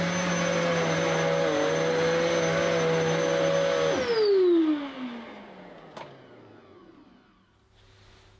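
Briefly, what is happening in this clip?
Electrolux Intensity upright vacuum cleaner running.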